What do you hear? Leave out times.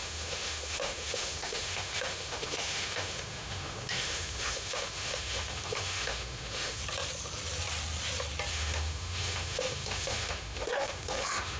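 Frog meat and spice paste sizzling in a stainless steel pot while a spatula stirs and scrapes it.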